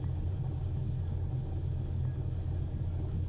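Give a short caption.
Boat's outboard motor running steadily at speed, a loud low drone mixed with rushing wind and wake noise.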